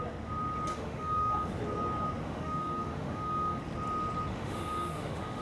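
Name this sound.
backup alarm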